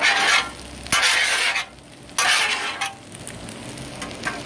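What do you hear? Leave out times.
Rice being scraped, chopped and stirred across the steel top of a Blackstone flat-top griddle in many short, irregular strokes, with the food sizzling underneath.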